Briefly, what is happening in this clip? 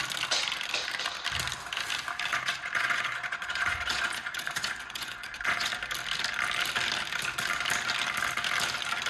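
Glass marbles rolling and clattering through the clear plastic tracks and funnel bowl of a marble run, a continuous dense rattle of small clicks and taps.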